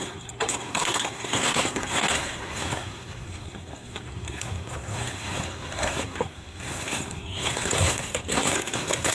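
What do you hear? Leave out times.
Irregular crunching and rustling of footsteps through dry leaf litter and undergrowth, in uneven clusters with quieter gaps between.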